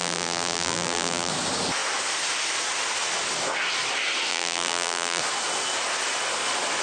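Pressure washer spraying water onto a car, a steady hiss; the deep part of the sound drops away about one and a half seconds in.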